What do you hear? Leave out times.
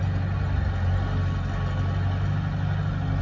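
Heavy diesel engine of earth-moving machinery running steadily at a low, even drone.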